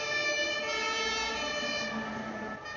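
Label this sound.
fire engine siren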